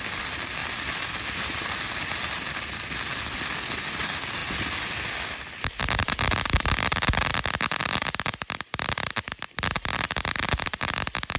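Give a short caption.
A firework burning with a long, steady hissing spray of sparks.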